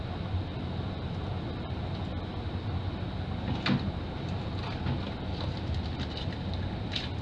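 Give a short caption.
Light clicks and crinkles of disposable aluminium foil baking cups being handled and pulled from a stack.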